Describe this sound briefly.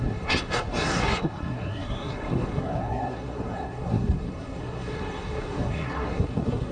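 A speedboat's engine drones in the distance as it tows a banana boat, with wind on the microphone and people's shouts and laughter.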